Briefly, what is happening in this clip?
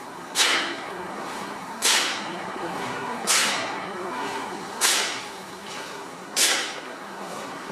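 A set of six single-arm kettlebell swings.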